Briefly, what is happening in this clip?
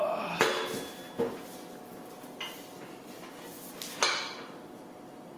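Powder-coated steel ATV snow plow blade and its push-tube frame clanking as they are flipped over and fitted together: a string of separate sharp metal knocks.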